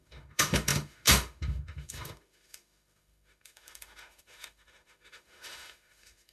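Sticky tape pulled and torn off the roll in a few quick, loud rips, then faint rustling of paper as the tape is pressed onto a small paper box.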